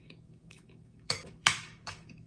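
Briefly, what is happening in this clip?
Eating sounds: close chewing, with scattered sharp clicks of a spoon and fork against a ceramic bowl and plate.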